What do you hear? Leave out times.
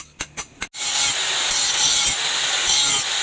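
Hand hammer striking a red-hot knife blade on a steel anvil block.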